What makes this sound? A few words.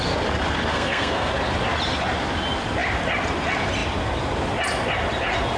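outdoor ambience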